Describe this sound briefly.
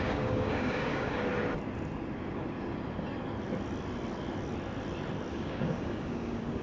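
An engine drones steadily.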